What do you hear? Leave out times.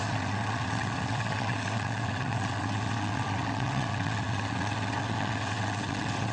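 Steady diesel engine drone of a tractor hauling a sugar cane transporter.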